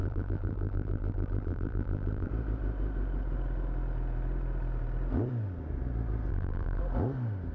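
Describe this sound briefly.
Kawasaki Ninja ZX-10R's inline-four engine idling with a fast, even pulse.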